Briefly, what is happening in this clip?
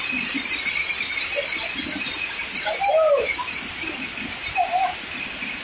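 Steady, high-pitched chorus of forest insects, with short calls now and then underneath.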